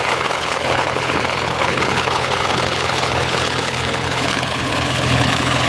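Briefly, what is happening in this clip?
Vineyard tractor's diesel engine running steadily while its rear-mounted Ilmer under-vine tillage implements work the soil, giving a constant rushing mechanical noise. A few loud knocks sound late on.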